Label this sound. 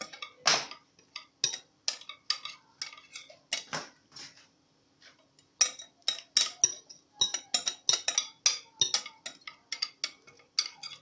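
whisk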